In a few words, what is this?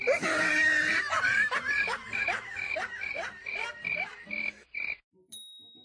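croaking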